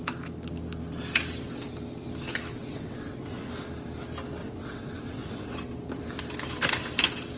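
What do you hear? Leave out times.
Sheet of origami paper being folded diagonally and creased by hand: scattered short crinkles and rubs of the paper over a steady low hum.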